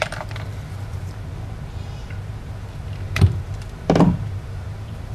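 Hand tools and a metal wiper motor being handled on a workbench: a few quick clicks just after the start, then two knocks about three and a half and four seconds in, over a steady low hum.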